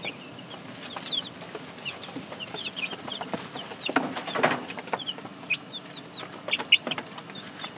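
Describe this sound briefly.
Two-week-old chicks peeping: a constant stream of short, high, downward-slurred cheeps.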